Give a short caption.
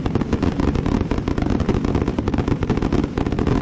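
Professional 1.3G display fireworks: a few separate bangs.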